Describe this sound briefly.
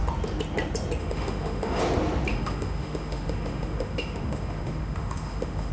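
Liquid trickling and dripping from a blue spout into a stainless steel pitcher, heard as many small irregular drips and ticks.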